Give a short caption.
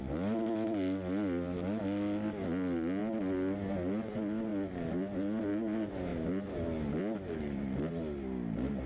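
Motocross dirt bike engine heard close up from on the bike, revving up and falling back again and again as the throttle is opened and closed around the track.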